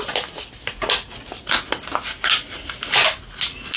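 A sheet of thick paper being folded and creased by hand: a string of short, irregular crinkles and rubbing strokes as the fold is pressed flat, loudest about halfway through and just before the end.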